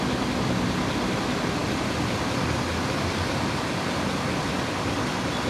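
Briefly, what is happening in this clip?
Steady rumble and hiss of an idling diesel engine, with a faint low hum.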